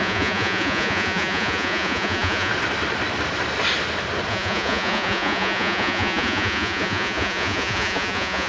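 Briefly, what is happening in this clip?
Freight train of tank cars and covered hoppers rolling past, the steel wheels running on the rails in a steady, continuous noise.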